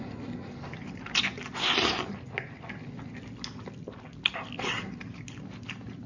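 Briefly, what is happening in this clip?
A man slurping instant fire noodles and chewing.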